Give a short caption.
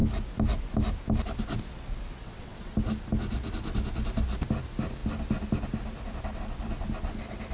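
Colored pencil scratching on drawing paper.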